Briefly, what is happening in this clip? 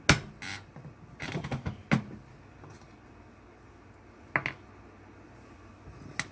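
Sharp metallic clicks and short scrapes of small steel parts being handled at a reloading press.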